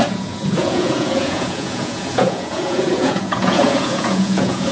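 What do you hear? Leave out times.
Sink hairline polishing machine running on metal sinks: a steady motor hum and a hiss of the polishing heads on the metal, broken by frequent sharp metallic knocks and clanks.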